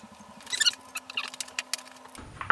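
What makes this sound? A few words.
camshaft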